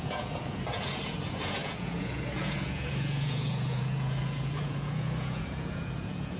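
Street rubbish being gathered into wheelbarrows, with scattered knocks and scrapes. Under it, from about two and a half seconds in, a motor vehicle's engine runs with a steady low hum.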